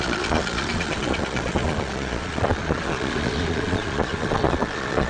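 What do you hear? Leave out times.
A vehicle's engine running with road and traffic noise while riding through city traffic, with frequent short knocks and rattles.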